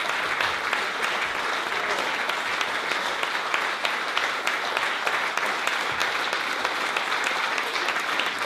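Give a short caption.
Live audience applauding in a hall: dense, sustained clapping.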